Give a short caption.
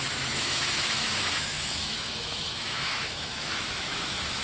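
Water spray from a garden hose wand hissing steadily as it hits the soil and grass.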